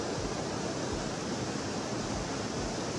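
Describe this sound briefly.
Steady rush of a waterfall and stream, water pouring over rock.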